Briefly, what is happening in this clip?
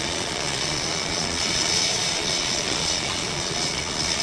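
Jet engines of a line of F/A-18 Hornets running at idle on the ramp: a steady high whine of several tones over a continuous rushing noise.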